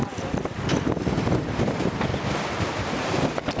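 Strong wind blowing across the camera's microphone, an even rushing noise, with a few faint clicks near the end.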